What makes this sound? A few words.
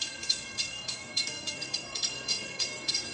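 train horn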